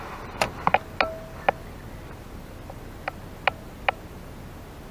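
Sharp, irregular clicks and ticks from handling a Daiwa spinning rod and reel around a cast, about eight in all, the loudest about a second in.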